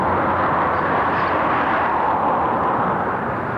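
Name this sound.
ambient noise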